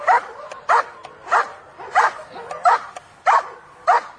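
A dog barking in a steady, even rhythm: about seven barks, a little under two a second.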